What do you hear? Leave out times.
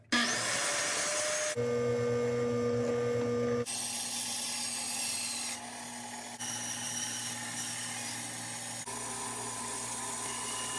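Power tool running and cutting wood as a pine disc is turned by hand on a circle-cutting jig.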